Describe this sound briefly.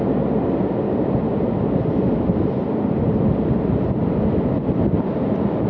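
A freight train of tank wagons rolling across a steel truss bridge overhead: a steady, loud noise of wheels on the rails and bridge, with a few faint sharp ticks.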